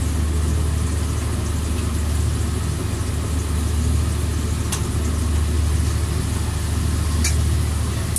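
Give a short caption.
Gloved hands pressing chicken pieces into breadcrumbs and flour, giving a soft crumbly rustle, over a steady low kitchen hum.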